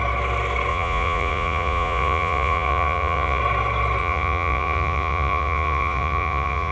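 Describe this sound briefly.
Seong Kwang SKR-1000 radial arm drill running free with its spindle turning at 360 rpm: a steady machine hum with a steady high tone over it.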